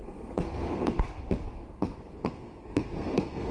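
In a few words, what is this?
fireworks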